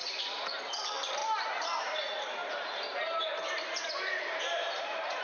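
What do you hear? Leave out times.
Basketball game sounds in a gymnasium: a ball bouncing on a hardwood court, over the talk of players and spectators, echoing in the large hall.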